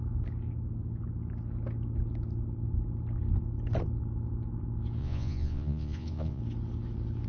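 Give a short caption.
Steady low drone of an idling boat engine, with scattered light clicks and knocks.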